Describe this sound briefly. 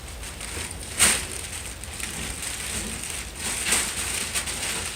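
Havanese puppies' paws pattering and scuffling on a tile floor and crinkly puppy pads as they play.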